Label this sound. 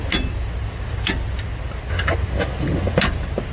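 torque wrench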